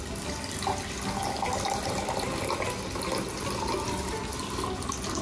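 Water poured in a thin stream into a glass tumbler, starting about half a second in, with the splashing of the stream into the filling glass.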